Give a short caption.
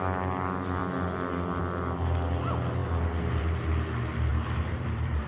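Loud drone of the piston engines and propellers of a formation of nine propeller planes passing low overhead. The pitch drops as they go over.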